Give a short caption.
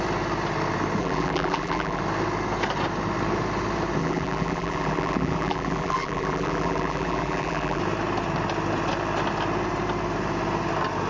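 Deutz-Fahr tractor's diesel engine running at a steady speed while it powers a rear-mounted backhoe digging soil.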